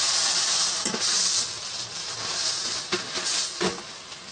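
Metal spatula stirring chopped dill leaves in a metal kadhai: a scraping rustle, loudest in the first second and a half, with a few light knocks of the spatula against the pan.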